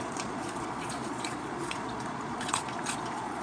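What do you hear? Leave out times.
Raccoon eating dry kernels off a wooden deck: irregular sharp crunches and clicks as it bites and chews.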